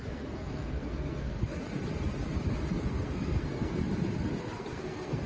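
Toyota Calya's engine idling, heard from inside the cabin as a low, uneven rumble.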